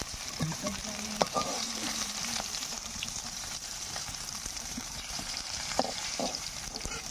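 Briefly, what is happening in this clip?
Fish pieces sizzling as they fry in hot oil in a large metal wok.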